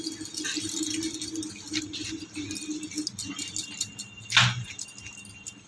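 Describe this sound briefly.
Boiled noodles draining in a perforated steel colander: water dripping through while the metal colander clinks and rattles as it is handled.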